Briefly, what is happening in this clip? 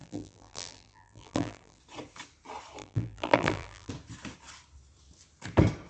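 Dough being worked and cut with a knife on a wooden board.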